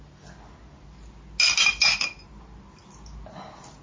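A metal spoon clinking against glass three times in quick succession, about one and a half seconds in.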